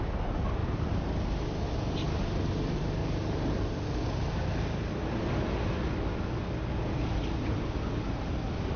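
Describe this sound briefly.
Racing kart's engine running at speed, mixed with steady wind rush over the onboard microphone.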